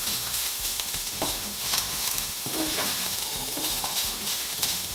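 Flaked salt cod frying and sizzling in oil in a nonstick pan, stirred and scraped with a wooden spoon. The spoon knocks sharply against the pan a few times.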